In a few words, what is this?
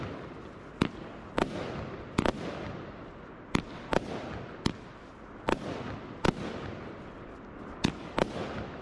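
fireworks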